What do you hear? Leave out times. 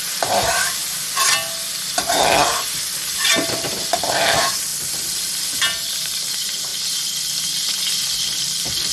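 Vegetables sizzling steadily in hot oil in an aluminium wok. A slotted metal spatula scrapes and knocks against the metal as the fried vegetables are scooped out.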